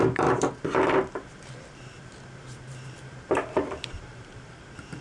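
Handling of a clear plastic blister tray and small plastic toy figures: a cluster of crinkles and knocks in the first second or so, then two more short clicks about three and a half seconds in.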